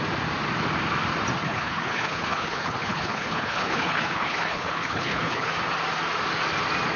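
John Deere tractor's diesel engine running steadily while working a reversible plough.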